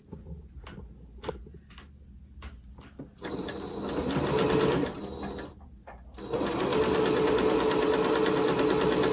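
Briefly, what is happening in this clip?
Electric computerized sewing machine stitching fabric, running in stretches that start and stop.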